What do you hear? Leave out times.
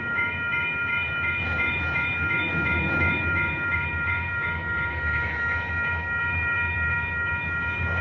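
A railroad grade-crossing bell rings continuously, its ringing tones the loudest sound. Under it is the steady rumble and rattle of a long freight train of autorack cars rolling past.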